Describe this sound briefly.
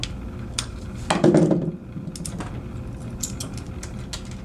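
Punchdown tool pressing network cable wires into the insulation-displacement slots of a keystone wall jack: a scattered series of small, sharp plastic clicks.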